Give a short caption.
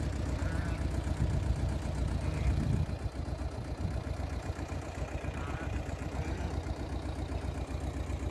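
Small compact tractor's engine running steadily.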